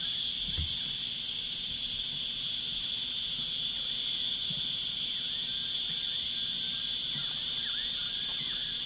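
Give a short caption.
A steady, high-pitched chorus of insects such as cicadas or crickets.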